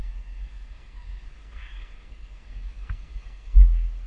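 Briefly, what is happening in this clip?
A motorcycle rolling through shallow floodwater, its tyres splashing and spraying water, over a constant low rumble.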